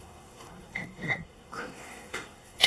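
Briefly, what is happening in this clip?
A homemade metal lathe running steadily with a whine.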